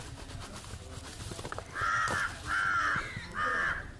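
A bird calling three times, loud calls each about half a second long, in the second half.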